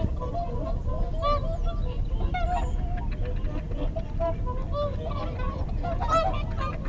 Dumfries, UK - whooper swan soundscape ...
whooper swan soundscape ... dpa 4060s clipped to a bag to zoom f6 ... folly pond ... bird calls from ... teal ... shoveler ... mallard ... oystercatcher ... mute swan ... barnacle geese ... wigeon ... lapwing ... redwing ... dunlin ... curlew ... jackdaw ... wren ... dunnock ... lapwing ... some background noise ... love the occasional whistle from wings as birds fly in ... possibly teal ... bits of reverb from the whoopers call are fascinating ... time edited unattended extended recording ...
Alba / Scotland, United Kingdom, 4 February 2022